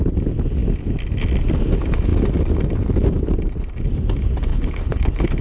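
Wind buffeting a GoPro's microphone during descent under an open parachute canopy: a loud, steady, low rumble with scattered light ticks.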